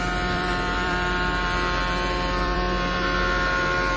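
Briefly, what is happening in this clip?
Steady electrical hum and buzz from a running homemade high-voltage generator circuit: a low drone under a stack of buzzy higher tones that does not change.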